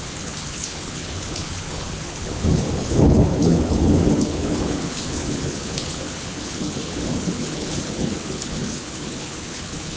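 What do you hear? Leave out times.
Thunder from a very close thunderstorm over steady rain.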